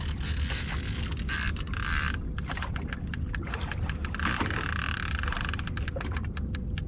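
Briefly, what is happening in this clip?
Fishing reel ticking in quick runs of clicks while a hooked kingfish is fought, over a steady low rumble.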